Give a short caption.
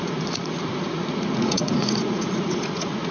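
A plastic CD jewel case and its paper booklet being handled on a tabletop: scattered light clicks and taps with soft rustling.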